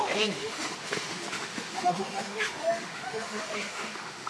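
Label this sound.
voices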